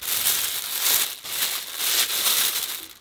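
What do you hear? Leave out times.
Thin plastic bag crinkling and rustling as chicken thigh pieces are dropped into it and the bag is handled, in two long stretches with a quieter pause of small clicks between.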